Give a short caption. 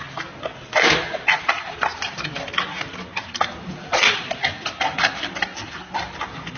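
Giant panda chewing and crunching bamboo: a quick, irregular run of crisp cracks and crunches, with several louder snaps as it bites through the stalk.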